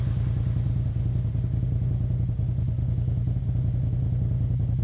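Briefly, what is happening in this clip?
Polaris RZR Turbo side-by-side's engine running steadily at low speed as it crawls over rocks, a constant low drone.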